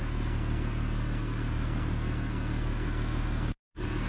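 Fire truck's engine running steadily to drive its water pump, with the hiss of a high-pressure water jet from the fire hose. The sound cuts out for a split second near the end.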